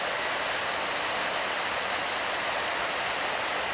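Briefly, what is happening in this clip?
Many circular looms for woven plastic bags running together: a loud, steady mechanical din, a dense even rush with no clear beat and faint steady whines on top.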